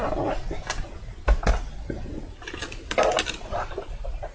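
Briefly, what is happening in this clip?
Crafting handling noises: scattered taps, clicks and rustles of card and tools on a cutting mat. A manual die-cutting machine is moved into place.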